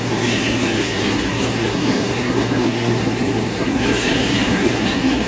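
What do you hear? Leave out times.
Battered food deep-frying in hot oil in a steel wok, a steady sizzle.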